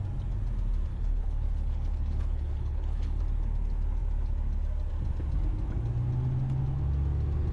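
Western Star dump truck's diesel engine running as the truck drives through a turn, heard from inside the cab as a loud, steady low rumble. Its low hum grows stronger about five and a half seconds in.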